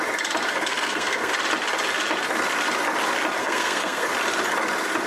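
Skew chisel cutting a spinning wooden spindle blank on a foot-powered lathe: a steady shaving noise with small ticks through it as the blank is trued round and smooth.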